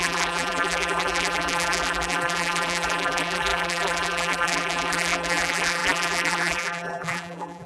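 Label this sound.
applause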